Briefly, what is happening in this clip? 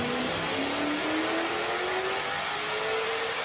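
Whipple-supercharged Dodge Challenger Hellcat V8 making a wide-open pull on a chassis dyno.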